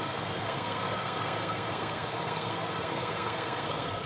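Toyota Kijang engine running at raised revs with its engine-driven radiator fan spinning; a steady mechanical sound with a constant high tone in it. No sound of the fan blades striking the radiator, though they sit only about 5 cm from it.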